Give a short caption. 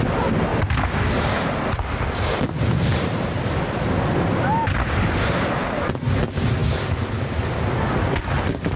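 Aerial fireworks shells bursting in quick succession: many sharp bangs and cracks, some close together, over a continuous rumbling echo.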